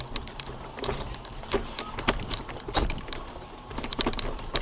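Mobility scooter's electric motor running steadily as it drives over flagstone paving, with irregular clicks and knocks as the scooter rattles over the uneven stones.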